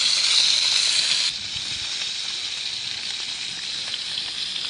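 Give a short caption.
Crucian carp frying in a large pan, a steady sizzle.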